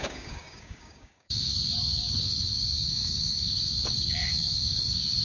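Insects chirping in short high pulses, about four a second. After a sudden cut about one and a half seconds in, a steady, loud, high-pitched insect trill continues over a low rumble.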